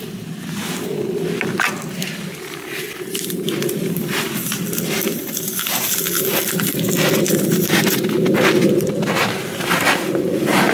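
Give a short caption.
Metal clicks from the lock of a Hall breech-loading flintlock rifle as its parts are worked, over paper rustling and tearing as a paper cartridge is handled and loaded into the breech.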